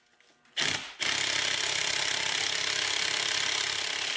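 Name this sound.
power wrench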